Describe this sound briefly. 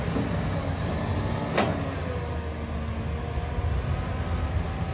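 Komatsu PC150-5 hydraulic excavator running steadily, its higher pitch gliding up and down as it works.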